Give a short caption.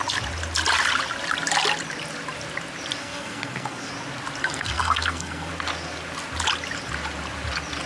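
Water splashing in short bursts as a whole plucked chicken is swished and rinsed in a shallow stream, over the stream's steady trickle.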